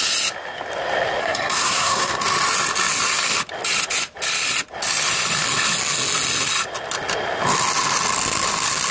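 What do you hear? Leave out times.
A hand-held turning tool scraping and cutting the face of a spinning jackfruit-wood blank on a lathe: a steady rasping hiss with many short breaks where the tool lifts.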